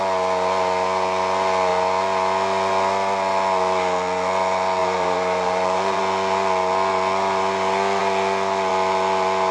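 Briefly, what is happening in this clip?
KMD-2.5 compression-ignition (model diesel) two-stroke engine on a model aeroplane running steadily, its propeller spinning, with the pitch wavering slightly. This is its first run after starting from cold.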